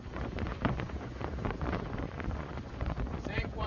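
Wind buffeting the camera microphone, a constant low rumble with irregular crackles; a man's voice starts near the end.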